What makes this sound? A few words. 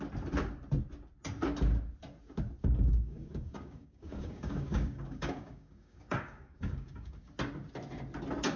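handling noise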